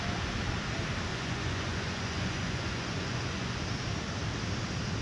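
Steady, even rushing outdoor background noise with no single clear source, and a couple of faint short chirps.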